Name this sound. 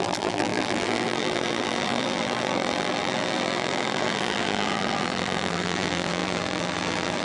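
lawnmower engine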